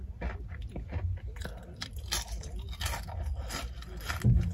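Close-up mouth sounds of someone chewing a mouthful of cheeseburger: soft, irregular wet clicks and smacks. A brief low sound comes from the mouth about four and a half seconds in.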